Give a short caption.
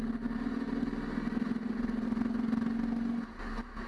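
Tyre and road noise of a moving car, picked up inside its front wheel well: a loud, steady drone that eases off and comes back several times.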